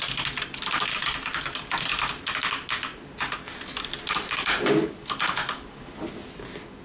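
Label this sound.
keyboard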